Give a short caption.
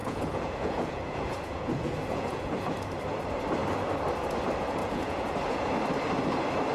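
Japanese 50-series passenger coach running at speed on jointed track: a steady rumble of wheels on rail with a running clickety-clack of rail joints.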